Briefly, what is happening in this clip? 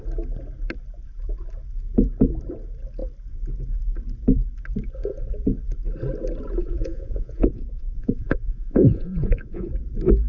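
Muffled underwater sound through a submerged camera: irregular sloshing and swirling of water from swimming movements over a steady low rumble.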